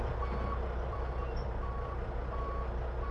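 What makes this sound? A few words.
reversing beeper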